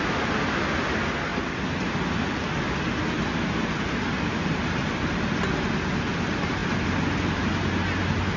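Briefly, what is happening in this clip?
Steady rain falling, an even hiss.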